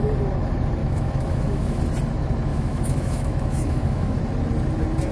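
Bus engine idling with a steady low rumble, heard from inside the bus cabin.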